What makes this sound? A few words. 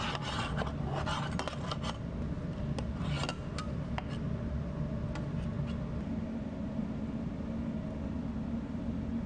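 spatula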